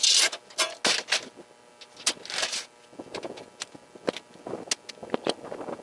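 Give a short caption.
Irregular clicks, knocks and scraping.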